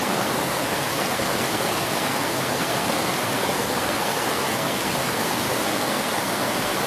灰瑤子溪, Tamsui Dist., New Taipei City - Stream
Stream, Bird sounds
Zoom H2n MS+XY